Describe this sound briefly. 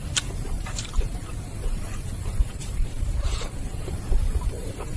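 Eating by hand: rice scraped off a small steel plate and mixed with the fingers on a plate, with scattered sharp clicks and chewing. A faint steady high-pitched whine runs underneath.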